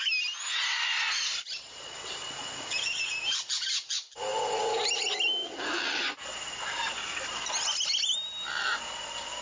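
Spider monkeys whinnying: short runs of high, quavering calls, heard several times.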